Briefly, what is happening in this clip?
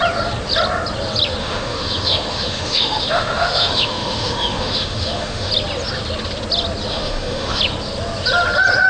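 Morning birdsong: many small birds chirping quickly and high throughout.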